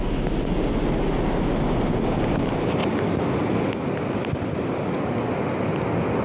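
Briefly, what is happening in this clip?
Sea surf washing onto a beach with wind on the microphone: a steady rushing.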